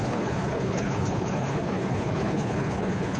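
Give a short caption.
Cab noise of a milk tanker truck at highway speed.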